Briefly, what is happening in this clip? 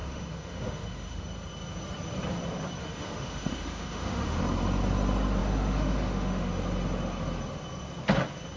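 JCB 3CX backhoe loader's diesel engine revving up and easing off as the machine drives and works its front loader bucket.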